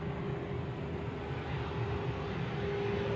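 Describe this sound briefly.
Boeing 737 airliners' jet engines. First a steady rush from a landed jet on the runway.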